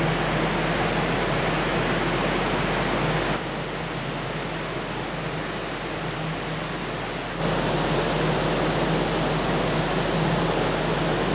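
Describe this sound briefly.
Steady rushing noise of wind and churning water on a ferry's open deck as it comes alongside the quay, over a steady low hum from the ship.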